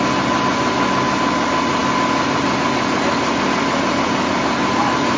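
Truck-mounted crane's engine running steadily as the crane hoists a dumpster, with a thin steady whine over it.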